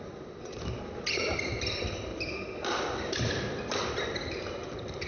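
Badminton doubles rally: rackets striking the shuttlecock in sharp cracks, starting about a second in, with sneakers squeaking on the court floor between hits.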